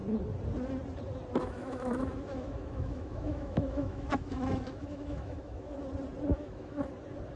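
Honeybee colony buzzing over its exposed comb: a steady hum of many wings, with a few sharp clicks scattered through it.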